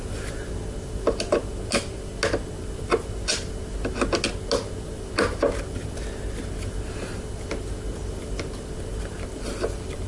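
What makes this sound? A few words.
vacuum cleaner parts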